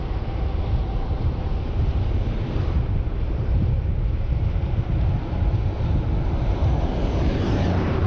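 Steady low rumble of wind buffeting the microphone, with a rushing noise that swells about seven and a half seconds in.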